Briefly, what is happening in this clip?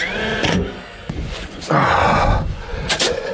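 DeWalt 20V MAX cordless nailer driving nails into weathered wooden fence boards.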